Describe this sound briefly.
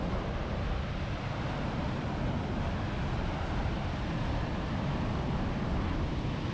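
A mountain stream's cascade rushing and tumbling over boulders: a steady, loud roar of white water.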